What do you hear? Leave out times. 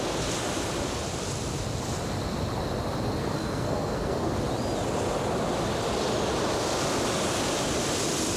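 Recorded sea surf.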